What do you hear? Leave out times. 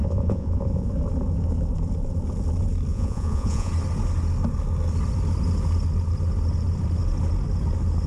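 Steady, loud wind and rolling noise on a bike-mounted camera as a cyclocross bike rides fast over a dirt forest path: a deep, unbroken rumble with a few faint knocks from bumps.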